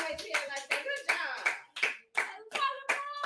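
Hand clapping by a few people, a quick, uneven string of claps about three or four a second, celebrating a good play, with a wordless voice cheering over them.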